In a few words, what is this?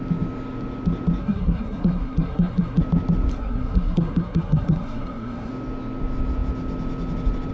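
pen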